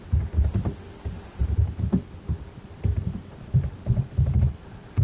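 Computer keyboard being typed on in short irregular runs: dull low thuds of the keystrokes with faint clicks.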